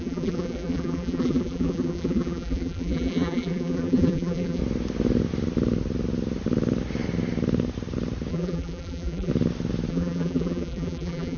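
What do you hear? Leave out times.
Tabby kitten purring steadily while being stroked, a soft continuous low rumble.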